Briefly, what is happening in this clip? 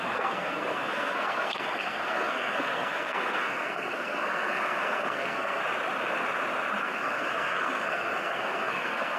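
Steady rushing wash of river water along the bank, with three short sharp clicks.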